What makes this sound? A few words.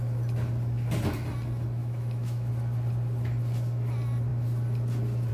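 machine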